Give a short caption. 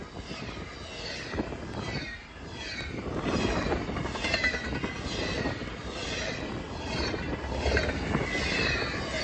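A CSX intermodal freight train's stack and trailer cars passing at speed: a steady rumble of steel wheels on rail, with a high, wavering wheel squeal running over it.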